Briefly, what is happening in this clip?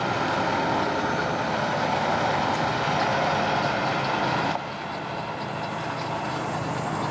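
Semi tractor-trailers' diesel engines running as the rigs pull slowly past, a loud, steady engine and rolling noise.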